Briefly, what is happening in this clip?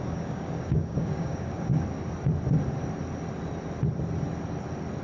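Distant aerial firework shells bursting.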